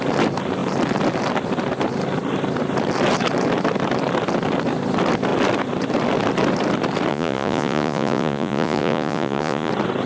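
Kawasaki Vulcan 800's V-twin engine running steadily at riding speed through Vance & Hines Straight Shots pipes with the baffle plug removed, mixed with wind noise on the microphone.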